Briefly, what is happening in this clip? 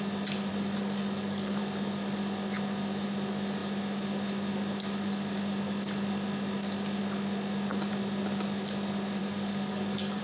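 Close eating sounds of a person eating honey-garlic chicken with her hands: chewing.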